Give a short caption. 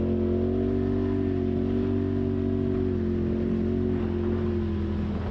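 Polaris RZR side-by-side's engine pulling steadily at mid-to-high revs, heard from the cab. The revs dip briefly about half a dozen times as the throttle is eased off and come back up as it is reapplied.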